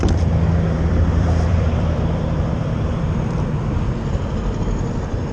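A low, steady engine hum that fades out about halfway through, over wind and water noise. A couple of sharp clicks come right at the start.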